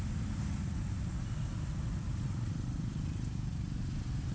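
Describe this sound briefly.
Steady low rumble of motorcycle and car traffic, heard from a moving motorbike, with wind on the microphone.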